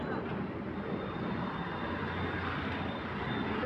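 Road traffic on a busy city street: the steady noise of vehicle engines and tyres, with a low engine drone that grows stronger midway through.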